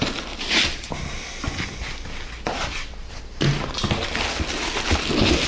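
Bubble wrap crinkling and rustling as a wrapped unit is handled and lifted out of a cardboard box, with a few sharp clicks and knocks along the way.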